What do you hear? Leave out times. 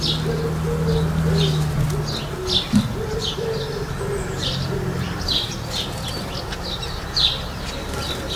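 Small garden birds chirping busily.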